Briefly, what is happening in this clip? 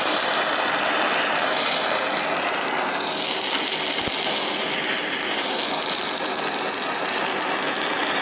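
Handheld gas torch's jet flame burning steadily against a bell pepper: a constant hiss whose tone slowly sweeps up and down.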